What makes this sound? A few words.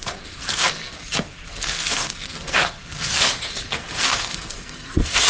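footsteps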